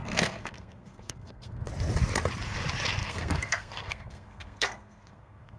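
Steel tape measure being handled along metal conduit: scattered clicks and a rough scraping stretch in the middle, with a sharp click about four and a half seconds in.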